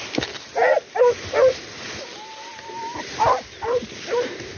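Hunting dogs yelping in short cries, two or three at a time, with a thin drawn-out whine a little past halfway.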